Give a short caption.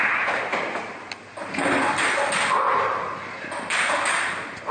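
Table tennis balls clicking.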